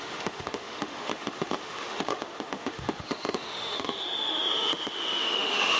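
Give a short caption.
Fireworks display: aerial shells bursting with rapid, dense crackling and popping reports throughout.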